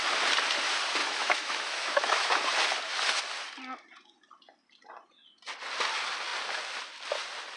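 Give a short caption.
Plastic bags crinkling and rustling as they are handled and rummaged through, in irregular bursts with many small crackles.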